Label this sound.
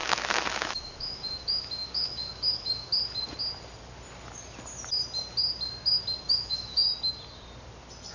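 birds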